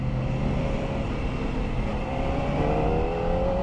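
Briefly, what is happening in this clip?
Kawasaki ZX-4RR's 399 cc inline-four engine pulling hard under acceleration.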